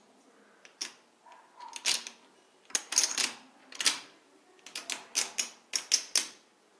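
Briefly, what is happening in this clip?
14-gram Monte Carlo poker chips clicking against each other as a hand picks them up and stacks them.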